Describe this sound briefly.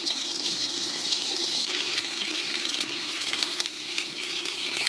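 Chicken pieces sizzling and crackling as they fry in butter and olive oil in a nonstick pan, with small clicks throughout and a steady low hum underneath.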